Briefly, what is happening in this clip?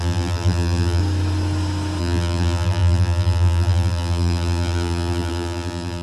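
Airport apron noise: steady whine and drone of parked aircraft and ground equipment running.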